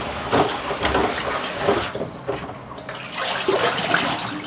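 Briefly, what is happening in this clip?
Tap water running in stretches while the plastic lint filter parts of a top-loading washing machine are scrubbed and rinsed.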